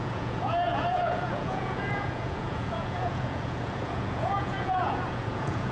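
Men's voices shouting across an outdoor soccer field, two short bursts of calls, about a second in and again near five seconds. Under them runs a steady low hum and outdoor background noise.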